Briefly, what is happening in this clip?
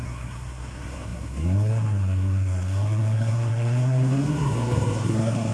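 K5 Blazer's 6.2-litre V8 diesel working hard under load as the truck climbs out of a mud hole.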